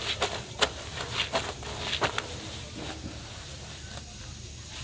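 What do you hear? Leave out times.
Clothes being hand-washed in soapy water in a metal basin.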